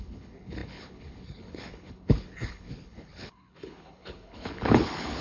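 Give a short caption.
Quilted cotton blanket being handled and smoothed.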